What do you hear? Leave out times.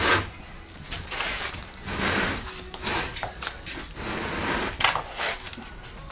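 Galvanized steel roof-rack parts clinking and knocking as the expanded-metal catwalk grating is set onto the rack's cross rails: several sharp metallic knocks, irregularly spaced, with light rattling between them.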